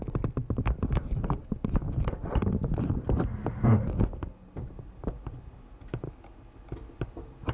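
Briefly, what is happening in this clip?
Dishwasher running, heard from inside the tub: water spray splashing and pattering against the camera housing, over a low hum from the machine.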